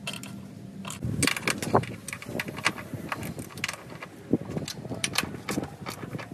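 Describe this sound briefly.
Metal clinking and scraping of hand tools and bolts against steel suspension parts as a coilover shock's lower mount is lined up and bolted, in irregular clusters of sharp clicks and clanks.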